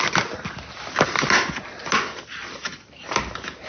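Folded paper and card being handled and set down on a wooden desk: a few sharp crackles and taps over a faint rustle, the loudest about one and a half seconds in.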